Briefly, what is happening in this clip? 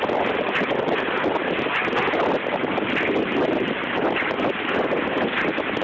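Horizontal pouch packing machine running, a steady, dense mechanical clatter and rattle as its conveyor carries film-wrapped khari biscuits through.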